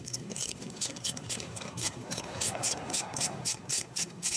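Socket ratchet clicking in quick, even ticks, about four or five a second, as it is swung back and forth on an extension to unscrew a spark plug from a 2.0 TSI engine.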